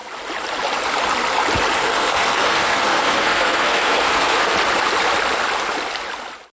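Steady splashing and trickling water, like pool deck jets arcing into the water and bubblers, fading in over the first second and dying away shortly before the end.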